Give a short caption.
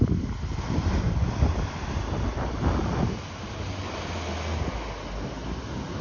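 Floodwater surging and splashing as a people carrier drives through a deep flooded ford, pushing a bow wave, with wind buffeting the microphone.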